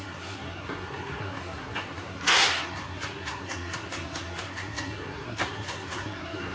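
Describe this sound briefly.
Plastic side fairing of a KTM RC 390 being worked loose by hand.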